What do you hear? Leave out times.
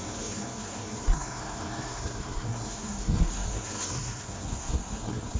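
Ryobi 36V brushless cordless lawn mower running at a steady hum while being pushed over the grass cutting it.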